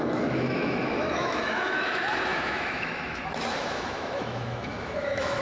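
Badminton rally: a few sharp racket hits on a shuttlecock, about two seconds apart, the loudest just past halfway, over indistinct voices.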